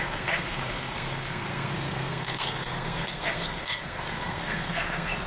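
A metal spoon clinking and scraping against a bowl and the pan while sauce is spooned onto rice: a quick cluster of sharp clinks about two and a half to four seconds in.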